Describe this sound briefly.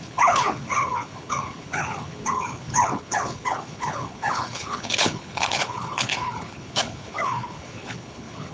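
Five-week-old toy poodle puppies whimpering: faint, short, high cries coming in three bouts, with a few sharp clicks among them.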